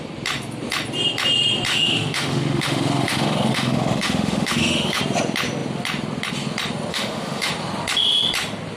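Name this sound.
hammer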